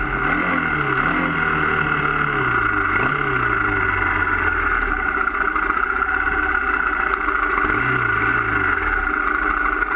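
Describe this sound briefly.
Motorcycle engine heard from the handlebars while riding a gravel road: a steady running drone whose pitch rises and falls again in several bursts as the throttle is opened and closed.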